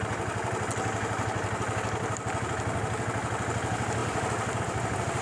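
Motorcycle engine running steadily as the bike is ridden at an even speed, its fast low firing pulse heard from the rider's seat under a steady hiss of wind and road noise.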